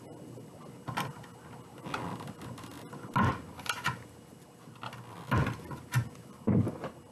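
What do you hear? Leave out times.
Burlap mesh rustling and scraping as it is scrunched and pushed into a wreath by hand, with irregular knocks and clicks on the table.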